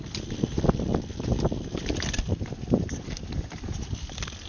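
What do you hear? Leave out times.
Mountain bike riding along a forest trail covered in leaf litter: the tyres roll over the leaves and the bike rattles and knocks over bumps in a steady run of irregular thumps.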